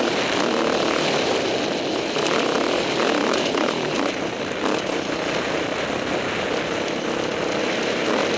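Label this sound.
dirt bike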